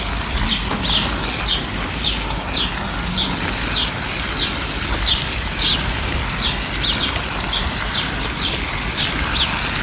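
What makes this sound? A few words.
bird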